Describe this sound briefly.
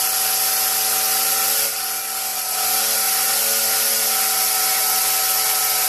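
Angle grinder with a toothed disc cutting into a wooden spindle that a power-tool-driven homemade lathe is turning. Steady motor whine over the hiss of the disc shaving wood, with a few brief dips in loudness.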